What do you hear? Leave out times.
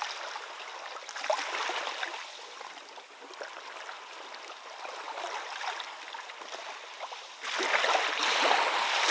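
Small sea waves washing in over low rocks and a coarse sandy beach, each one a rush of surf that swells and fades.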